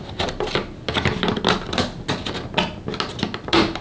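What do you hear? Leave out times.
Hands working small parts into a wooden lattice frame on a wooden tabletop.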